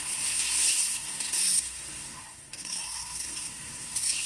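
Handheld rotary tool running, grinding the sharp edges off the freshly cut end of a metal sling stud, with a high grinding hiss each time the bit bears on the metal. About halfway through, the motor's whine falls away and then climbs back up as it is restarted.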